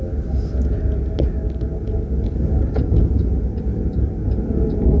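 Low road and tyre rumble inside a slowly moving car's cabin, with one sharp click about one and a half seconds in and a faint whine that falls in pitch near the end as the car slows.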